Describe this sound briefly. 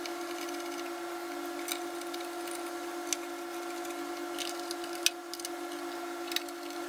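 Small scattered metal clicks and taps of machine screws being set into the holes of a 3D printer's bed plate and turned with a hand screwdriver.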